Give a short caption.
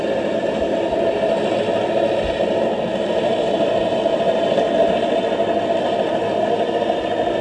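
Steady underwater noise picked up by a camera in a waterproof housing on the seabed: an even hum with no clear events, and a few faint low knocks.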